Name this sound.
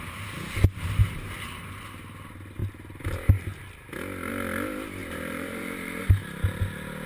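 dirt bike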